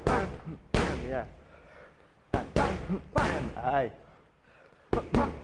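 Boxing gloves smacking focus mitts in quick punch combinations: about eight sharp smacks in three bunches of two or three, each bunch followed by a short shout from a fighter.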